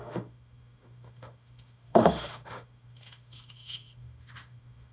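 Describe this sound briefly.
Paper and cardboard packaging of an iPhone box being handled: soft rustling, the paper band on a USB-C to Lightning cable being torn off, and a few sharp taps as pieces are set on the table. A faint steady low hum runs underneath.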